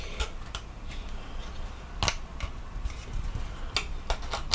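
Light clicks and taps of laser-cut wooden rack parts being handled and their tabs pushed into slots: a few scattered clicks, then a quick cluster of three or four near the end.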